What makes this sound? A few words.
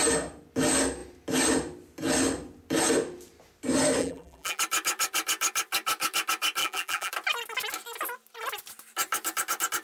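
file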